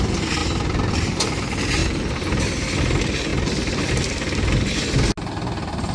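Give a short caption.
Mahindra 475 DI tractor's diesel engine running steadily as it tows a loaded trolley, with a few short clatters along the way.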